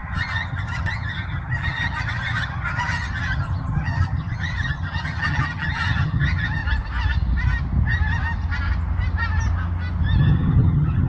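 A large flock of wild geese flying overhead, many birds honking at once in a continuous overlapping chorus. A low rumble sits underneath and grows louder near the end.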